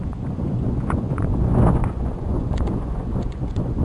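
Wind buffeting the camera's microphone in uneven gusts, a low rumble that is strongest about two seconds in.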